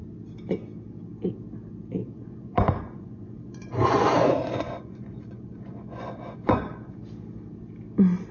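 Kitchen clatter of cookware being handled: a series of sharp knocks and thunks, the loudest near the end, with a second-long rustling noise about three and a half seconds in.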